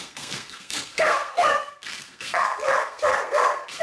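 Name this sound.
dog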